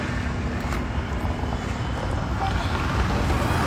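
Steady low rumble of background noise, with a faint hiss above it and no clear single event.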